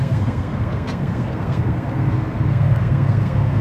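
A steady low engine hum, a little louder about two and a half seconds in, with faint voices.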